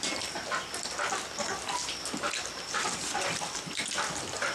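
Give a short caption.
Eating by hand from steel plates: wet chewing and lip-smacking, with fingers working rice and curry against the metal plates in many short clicks and scrapes. Short animal calls sound now and then behind, over a faint steady high whine.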